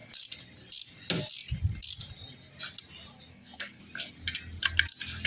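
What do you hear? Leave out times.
Ratchet wrench clicking in short, irregular runs with light metal ticks as the spring bolts of a five-spring motorcycle slipper clutch are tightened down.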